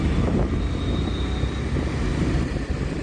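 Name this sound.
motorcycle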